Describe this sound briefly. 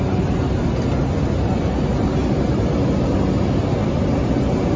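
Cabin noise of a small propeller aircraft in cruise flight: the engine and propeller make a loud, steady drone with a low hum, heard from inside the passenger cabin.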